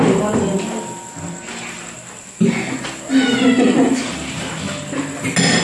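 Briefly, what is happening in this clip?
Plates and serving utensils clinking as food is dished out onto plates.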